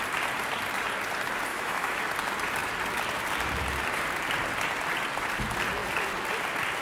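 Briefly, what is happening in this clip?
Audience applauding steadily after an orchestral performance, a continuous wash of clapping.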